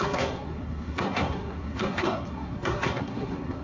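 Sheet-metal chase cap knocking and clanking as it is handled and worked at the collar seam: about six sharp, uneven knocks, each ringing briefly.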